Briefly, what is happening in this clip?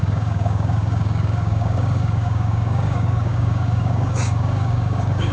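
Motorcycle engine running steadily as the bike is ridden along a bumpy dirt track, heard from the pillion seat.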